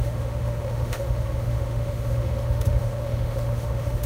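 Steady low background hum with a couple of faint metallic clicks as jewelry pliers work a small jump ring and lobster clasp.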